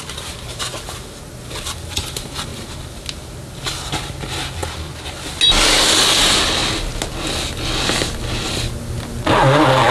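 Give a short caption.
Handling sounds of unboxed merchandise: sparse soft taps, scrapes and rustles as a fabric cap and a clear vinyl backpack are turned over.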